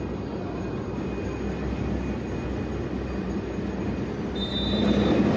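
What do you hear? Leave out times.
Loud, steady din of a large crowd in a big covered court.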